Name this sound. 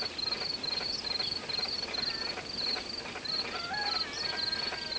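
cricket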